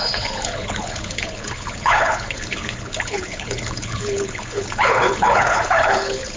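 Dogs barking in short volleys, one about one and a half seconds in and a longer run around four and a half seconds in, over the steady splashing of a garden pond fountain.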